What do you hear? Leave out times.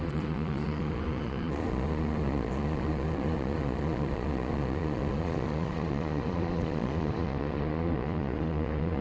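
Steady cabin noise of an Airbus A319: a loud, even engine rumble with a constant hum.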